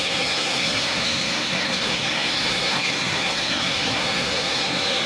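CNC curve band saw running, its blade cutting a curved line through a thick wooden board with a steady, even machine noise.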